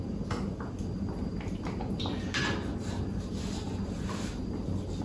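Soft handling sounds as thin saj bread dough is laid over a hot upside-down wok: a few light taps and rustles, with one sharper rustle about two and a half seconds in, over a steady low hum.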